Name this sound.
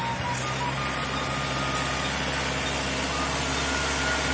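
tractor engine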